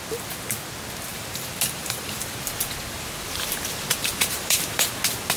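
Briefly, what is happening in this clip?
Hands slapping and patting clay onto a sculpted mud cat house.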